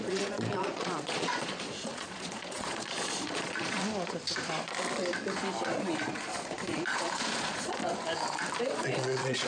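Low chatter from several students, with the light clicking and rattling of Skittles as they are poured from small cups and spread out on paper to be counted.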